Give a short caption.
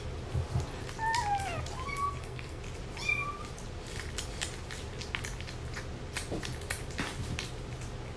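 Kitten meowing.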